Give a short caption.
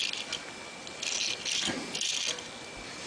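Hot Wheels die-cast toy cars being handled.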